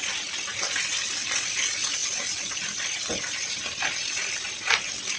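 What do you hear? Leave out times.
Chicken pieces frying in hot olive oil in a pan, a steady sizzle. A few sharp clicks of metal tongs against the pan and bowl come through it.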